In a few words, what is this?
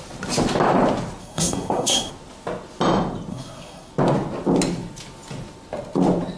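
thumps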